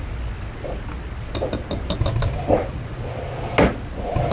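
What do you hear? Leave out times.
Lego Technic gear-and-plate ratchet clicking as the wheel turns, the plate snapping over the gear's teeth in quick runs of clicks, with a few heavier knocks.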